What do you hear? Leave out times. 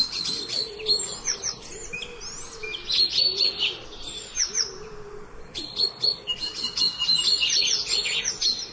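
Songbirds singing.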